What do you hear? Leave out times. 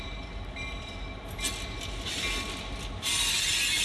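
Two EMD GP38-2 diesel locomotives running slowly past, their non-turbocharged 16-cylinder two-stroke engines drumming and growing louder as they draw close.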